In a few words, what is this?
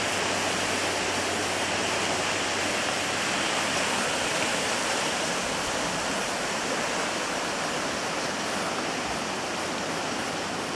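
stream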